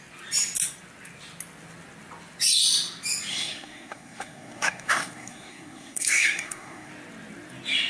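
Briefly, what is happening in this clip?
Budgerigar chirping in short high bursts.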